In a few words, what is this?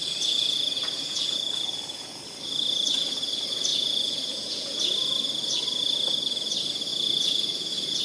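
insects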